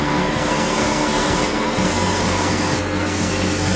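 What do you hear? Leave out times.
Airbrush hissing as it sprays a thinned flat clear lacquer coat in short passes.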